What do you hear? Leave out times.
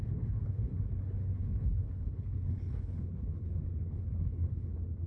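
Steady in-cabin rumble of a car driving along a road: engine and tyre noise heard from inside the car.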